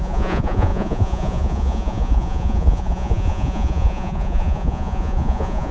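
Steady road and wind noise from a vehicle driving, a loud rumble heaviest in the low end.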